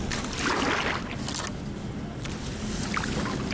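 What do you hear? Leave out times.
Bay water splashing and lapping against a Sea Eagle 370 inflatable kayak.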